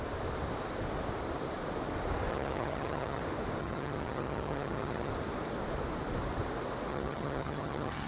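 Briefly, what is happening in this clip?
Small waterfall cascading over rocks and splashing into a pool.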